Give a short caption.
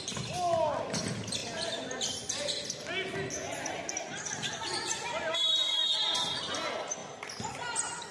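Basketball bouncing on a hardwood gym floor with players' shouts and calls, echoing in a large sports hall.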